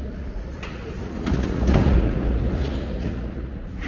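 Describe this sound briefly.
Sliding platform doors of a closed-type metro station shutting, with a couple of knocks and a thud.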